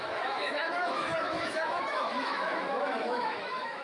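Crowd of adults and schoolchildren chattering all at once, many overlapping voices at a steady, loud level.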